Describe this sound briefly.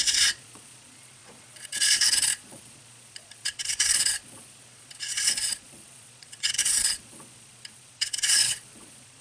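Serrated edge of a Gerber pocket knife being honed on the tapered diamond rod of a Smith's Pocket Pal sharpener.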